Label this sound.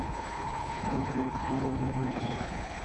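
RC airplane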